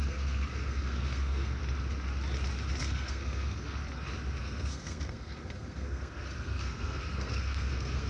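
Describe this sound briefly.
Cabin noise of an airport express electric train running at speed, heard from inside the carriage.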